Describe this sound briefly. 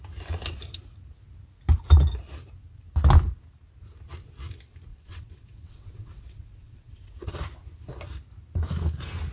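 Wood-handled chisels and carving tools being handled in a fabric tool pouch: scattered light clicks, clinks and rustling.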